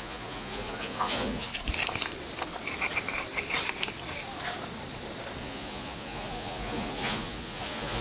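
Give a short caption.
A steady, high-pitched drone of insects calling, with scattered light clicks and knocks over it.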